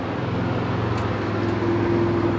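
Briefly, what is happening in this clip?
Side-by-side UTV engine running as it drives.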